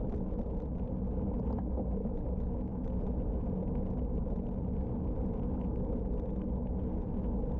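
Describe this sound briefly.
Steady loud rumble of a gravel bike descending at speed: wind buffeting the microphone over the hum of 40 mm tubeless tyres rolling on gravel, with faint scattered ticks of small stones.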